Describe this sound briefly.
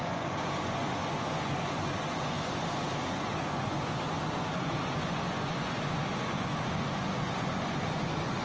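TEPO-AUTO TP-1201-1 tunnel car wash machine running: a loud, steady rush of water spray and spinning brushes, with a constant machine whine over it.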